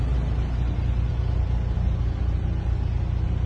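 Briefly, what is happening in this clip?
Isuzu Elf minibus's diesel engine running with a steady low rumble.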